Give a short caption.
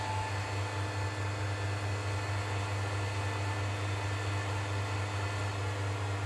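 Cooling fans of a 1 kW VHF linear amplifier test setup running steadily while it transmits at about 1.5 kW, over a strong steady low hum.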